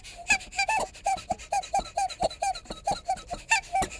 wasserorchester, quietsch pumpen - wasserorchester, quietsch pumpen 02
H2Orchester des Mobilen Musik Museums - Instrument Quietsch Pumpen - temporärer Standort - VW Autostadt
weitere Informationen unter
vw autostadt